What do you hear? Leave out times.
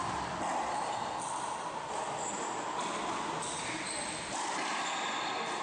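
Court shoes squeaking in short high chirps on a hardwood racquetball court floor, with a few thuds of the ball and footsteps, over a loud steady background noise.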